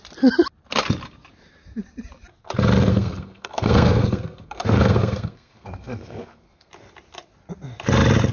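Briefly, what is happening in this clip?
Druzhba two-stroke chainsaws being pull-started.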